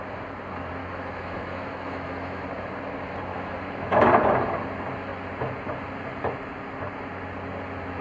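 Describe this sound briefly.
Caterpillar 349L excavator's diesel engine running steadily as it digs and loads dirt.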